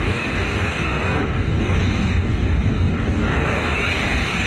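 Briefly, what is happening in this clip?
Wind rushing over the camera microphone together with the zipline trolley running along its steel cable, growing steadily louder as the rider picks up speed.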